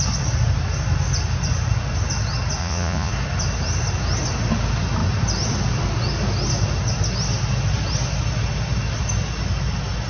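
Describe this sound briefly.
Outdoor ambience.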